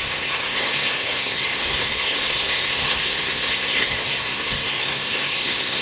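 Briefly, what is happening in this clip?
Chicken wings deep-frying in a pot of hot oil, a steady sizzle.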